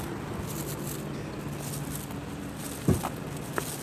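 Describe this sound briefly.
Steady city background hum.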